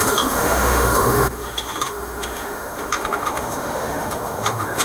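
Light clicks and taps of ceramic connector blocks, wires and a small screwdriver being handled in an electric motor's terminal box. A rustling noise runs for the first second and a half, and a few separate clicks follow.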